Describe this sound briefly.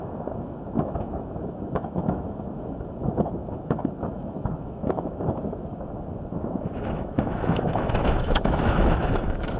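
Fireworks show: a dense, unbroken run of booms and crackling bursts in quick succession.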